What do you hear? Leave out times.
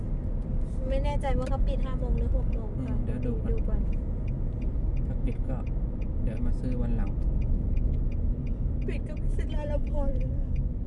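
Steady low rumble of engine and tyre noise inside a moving car, with people talking on and off over it.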